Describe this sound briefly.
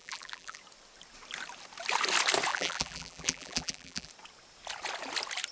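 Water splashing as a hooked smallmouth bass thrashes at the surface beside a canoe and is grabbed by hand.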